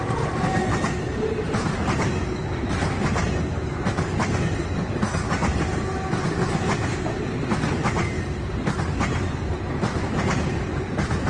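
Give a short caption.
Empty intermodal freight cars of a Norfolk Southern train rolling past at close range. Their steel wheels give a steady rumble and a running clickety-clack as the wheelsets cross rail joints.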